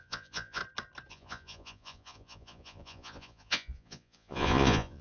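Ratcheting gear wrench clicking in quick runs, about seven clicks a second, as a socket on it is swung to loosen the steering rack's input shaft bolt. A loud, half-second rush of noise comes about four and a half seconds in.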